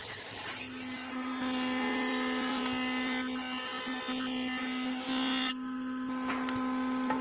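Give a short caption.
Stationary woodworking machinery cutting hardwood boards.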